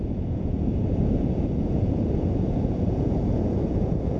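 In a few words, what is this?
car engine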